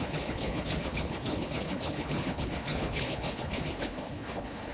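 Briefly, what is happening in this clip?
Crab fried rice being wok-fried over a high gas flame.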